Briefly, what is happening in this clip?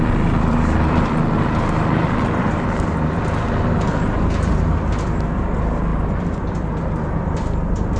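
A steady engine drone with a low, pulsing hum over a hiss. It starts abruptly and slowly fades.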